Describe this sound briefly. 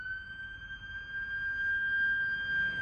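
Ambulance siren holding one high, steady tone.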